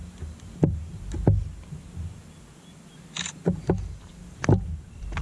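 Several knocks and thumps on a fishing kayak while a bass is being landed, with a short burst of hiss about three seconds in.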